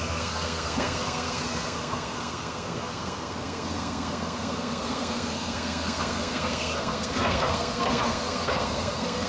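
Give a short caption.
Hyundai 215L crawler excavator running steadily as it digs in rocky ground.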